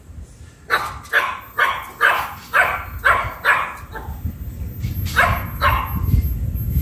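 A dog barking off-camera: a quick run of about seven barks, roughly two a second, then two more after a short pause. A low rumble builds underneath in the second half.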